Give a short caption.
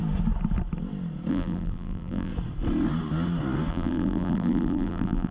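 Honda CRF 250 motocross bike's single-cylinder four-stroke engine running hard, heard from the rider's helmet camera. Its pitch climbs and drops back several times as the throttle is opened and closed, over a constant low rumble of wind on the microphone.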